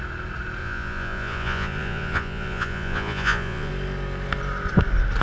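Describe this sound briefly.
Polaris side-by-side UTV's engine running under way on sand, heard from inside the open cab.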